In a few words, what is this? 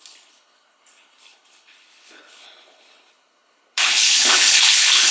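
faucet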